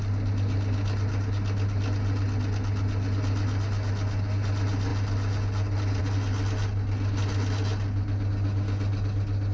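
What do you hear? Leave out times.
Bench drill press motor running steadily with a strong low hum while a small pilot hole is drilled through a rod for a split pin.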